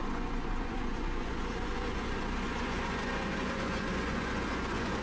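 Dynapac CC522 tandem asphalt roller's diesel engine running steadily as the machine rolls over fresh asphalt.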